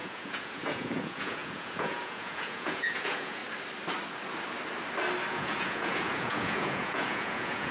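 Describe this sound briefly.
Railway hopper wagons rolling slowly on jointed track: irregular clicks and clanks of wheels over rail joints and of couplings, with short, high wheel squeals now and then.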